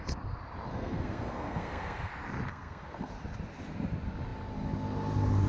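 Wind buffeting the microphone with a low rumble, and a steady engine hum that grows louder over the last two seconds.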